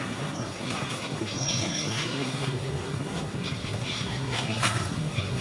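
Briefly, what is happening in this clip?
Outdoor forest ambience: scattered short bird chirps and calls over a steady low hum.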